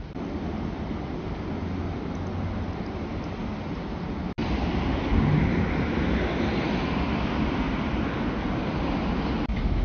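Steady vehicle noise, a low rumble with hiss above it, broken off sharply twice, about four and nine and a half seconds in.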